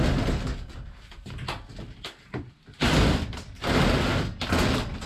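A heavy object being shoved and dragged about on the floor of a van, in several scraping, bumping bursts about a second long each.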